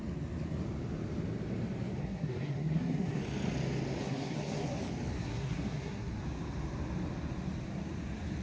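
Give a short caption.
Street traffic.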